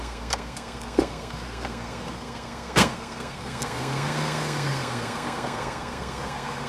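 A small car's door clicking and then slamming shut about three seconds in, followed by its engine running and revving up and easing off as the car pulls away.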